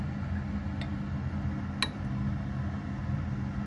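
Steady low mechanical hum with a few light clicks about a second apart, the sharpest about two seconds in.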